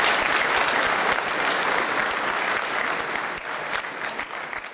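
Audience applauding, a dense patter of many hands clapping that dies away over the last second or two.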